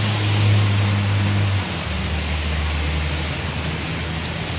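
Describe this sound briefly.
Low steady hum of a nearby engine running over a constant hiss of outdoor noise.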